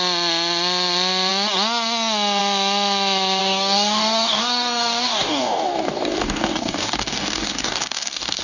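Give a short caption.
Chainsaw cutting into the trunk of a very large tree, the engine at high revs with its pitch wavering as the chain bites.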